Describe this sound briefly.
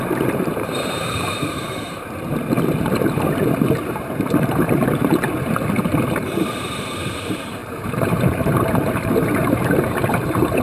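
A scuba diver's breathing heard underwater through the camera housing.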